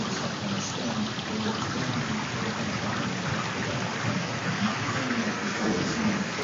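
Steady rain falling during a thunderstorm, an even hiss without any thunderclap.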